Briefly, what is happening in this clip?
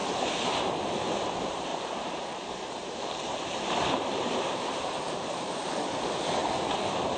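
Sea surf breaking and washing up a pebble beach in repeated surges.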